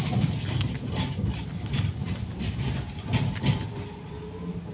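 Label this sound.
tram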